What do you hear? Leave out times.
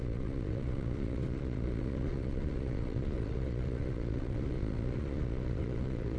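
Rostselmash RSM 2375 tractor's turbocharged diesel engine running steadily while the tractor is driven, heard from inside the cab as an even low drone.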